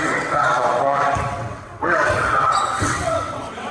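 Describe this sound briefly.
A basketball bouncing on a hardwood gym floor, with sharp knocks at irregular intervals, under indistinct voices and calls that echo through the large gymnasium.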